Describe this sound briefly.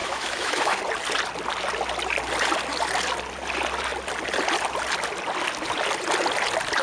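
River water splashing and trickling close around a kayak moving along, a steady wash of water sound dotted with many small splashes.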